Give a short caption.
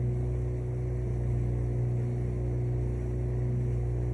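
Motorboat engine running steadily under way, a constant low drone.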